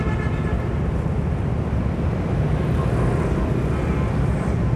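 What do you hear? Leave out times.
Steady street traffic of motorbikes and cars passing on a busy road.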